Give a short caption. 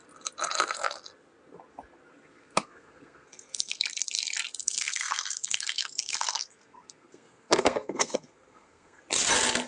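Food-preparation sounds.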